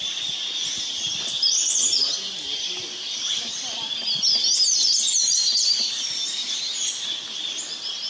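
High-pitched chirping and twittering of small forest birds, in two louder bursts about one and a half and four and a half seconds in, over a steady high-pitched background drone.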